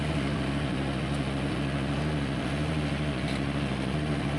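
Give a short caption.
John Deere 755 compact tractor's three-cylinder diesel engine running at a steady speed.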